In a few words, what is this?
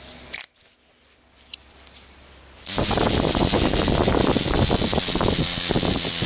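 model engine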